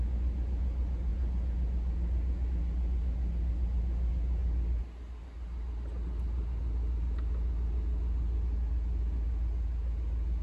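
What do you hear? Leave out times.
2004 Chevrolet Tahoe's 5.3 L LM7 V8 idling steadily at about 1,000 rpm, a low, even rumble heard from inside the cab.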